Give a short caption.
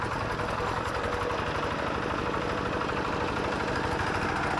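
Kubota RD85DI-1S single-cylinder diesel on a hand tractor, running rough and harsh, growing louder over the span. The rough sound comes from a worn flywheel bearing.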